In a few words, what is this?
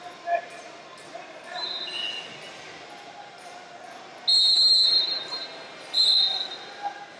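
whistle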